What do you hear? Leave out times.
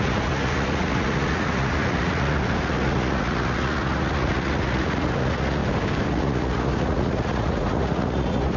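Kawasaki Ninja ZX-10R's inline-four engine under steady, heavy wind rush at highway speed, heard from the rider's seat.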